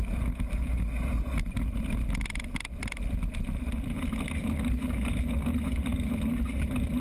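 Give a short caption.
Wind buffeting a GoPro camera's microphone during a fast mountain-bike ride: a steady low rumble with scattered rattles and clicks from the bike over rough ground.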